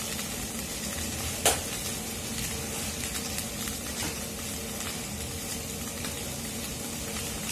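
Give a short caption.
Vegetables and scrambled egg sizzling in oil in a non-stick frying pan over a gas flame, a steady frying hiss as they are stir-fried with a wooden spatula. A few sharp knocks of spatula and pan.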